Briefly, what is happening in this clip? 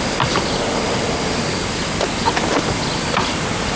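A basketball bouncing on asphalt and striking a wall-mounted backboard and rim: some two dozen sharp thuds at uneven spacing, some in quick pairs.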